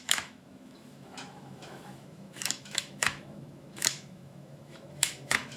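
Sharp clicks and small knocks from an airsoft MP9's receiver and bolt parts being handled and pressed into place during reassembly, coming singly and in quick pairs.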